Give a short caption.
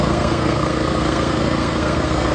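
Concrete pump truck's engine running steadily at a constant speed.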